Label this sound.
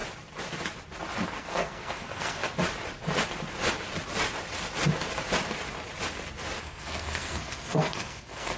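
bubble wrap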